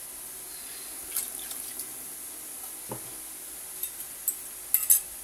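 A pot of thick peanut-sauce kare-kare stew simmering, with bubbles bursting on the surface in a few scattered soft plops. The most plops come together about five seconds in.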